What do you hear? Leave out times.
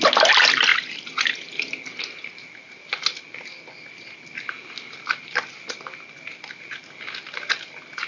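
A wet bar of My Baby soap being dipped, rubbed and squeezed between hands in a basin of water.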